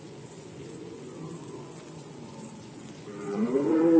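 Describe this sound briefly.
Red deer stags roaring in the rut. A rougher, fainter roaring comes first.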